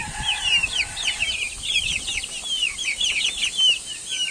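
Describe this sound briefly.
A flock of young Rhode Island Red chicks peeping without pause: many short, high, mostly falling chirps overlapping one another.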